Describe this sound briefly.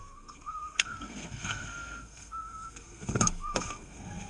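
Someone whistling a wavering tune while metal fishing tackle knocks and clanks as a seat box and its leg frame are handled out of a car boot.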